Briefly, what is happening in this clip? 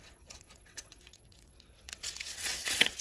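Ratchet wrench clicking as a seatbelt anchor bolt is run in and tightened.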